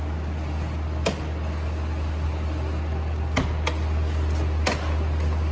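Plastic clips of a Ford Explorer's door switch-panel trim cover popping loose as it is pried off: four sharp clicks spread over a few seconds, two of them close together, over a steady low hum.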